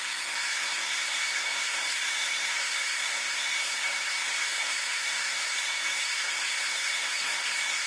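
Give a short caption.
Cordless vacuum cleaner's motor and fan switched on with the housing opened up.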